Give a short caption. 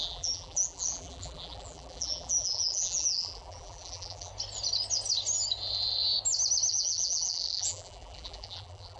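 Small songbirds singing: quick chirps and fast trilled phrases that come and go.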